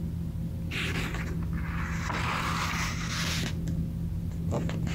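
A book page being turned by hand: a soft paper rustle starting about a second in and lasting a couple of seconds, with a small tap partway through.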